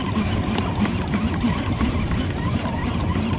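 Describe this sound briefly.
Steady noise of water moving against a kayak's hull on the open sea, with no distinct events standing out.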